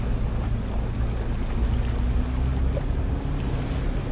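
Sightseeing boat's engine running at cruising speed as a steady low drone, with wind buffeting the microphone and water rushing past the hull.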